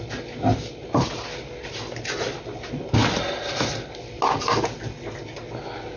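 A few short, light knocks and clicks of kitchen things being handled: a plastic measuring cup and an ingredient jar. There are about five, with a close pair about four and a half seconds in, over quiet room tone.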